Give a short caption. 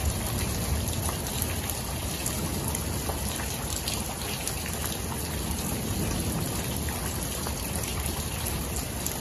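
Steady rain falling onto puddles of standing water on saturated clay ground, with individual drops ticking throughout.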